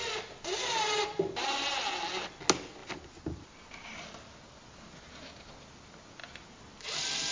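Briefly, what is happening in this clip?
Cordless drill drilling into wood.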